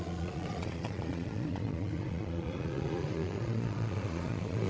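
Race car engines running during a dirt-track heat race, their pitch slowly rising and falling as the cars work around the track.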